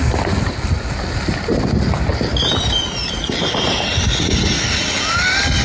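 Ground fountain firework spraying sparks on pavement, crackling with irregular sharp pops.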